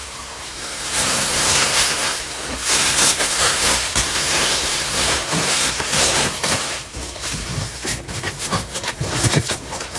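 Bubble wrap and plastic packaging rustling and crinkling as it is handled and cleared away, with scattered small knocks and a louder rustle near the end.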